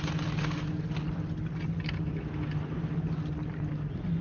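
A steady low engine hum that drops slightly in pitch about four seconds in.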